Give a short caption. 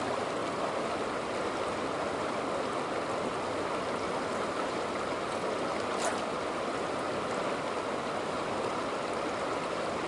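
Shallow river water rushing and riffling over rounded boulders, a steady, even sound.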